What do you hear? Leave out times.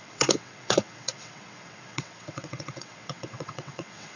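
Computer keyboard keystrokes as a line of code is copied and pasted over and over.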